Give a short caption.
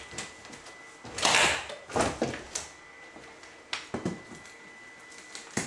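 Wooden partition framing being wrenched apart and pulled down by hand.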